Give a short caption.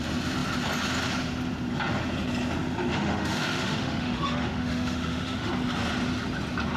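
John Deere 200D excavator's diesel engine running with a steady hum while it loads scrap metal into a steel dump truck bed.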